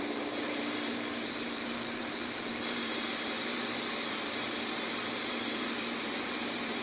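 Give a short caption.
Loud, steady machinery noise in a ship's engine room, with a constant low hum and a thin high whine running through it.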